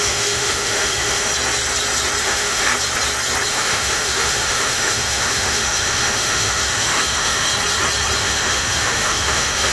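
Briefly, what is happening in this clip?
Portable cylinder boring bar running steadily while boring out a cylinder of a cast-iron 327 small-block Chevy engine block, a steady hum with a thin high whine.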